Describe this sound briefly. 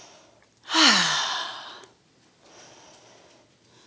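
A person breathing deeply while holding a balance pose: a soft breath.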